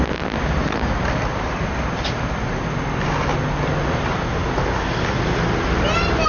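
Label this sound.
child voice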